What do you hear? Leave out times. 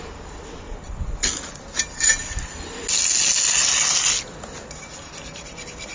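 Small homemade steel garden trowel worked in grassy turf: a few light clicks and knocks.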